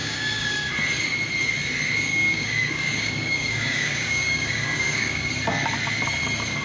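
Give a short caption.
Cosen C-520-NC industrial band saw running and cutting steel shafting: a steady high-pitched whine over a low machine hum.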